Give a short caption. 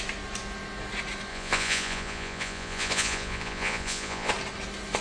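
Steady low hum with a few sharp knocks and clicks from a sheet of corrugated cardboard being handled against a microwave moisture sensor's mounting plate.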